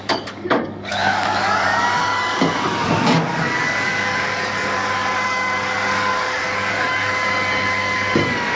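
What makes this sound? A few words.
electric motor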